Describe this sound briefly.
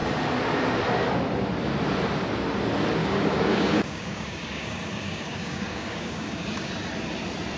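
Embraer 190 twin-turbofan jet engines during the landing roll and taxi.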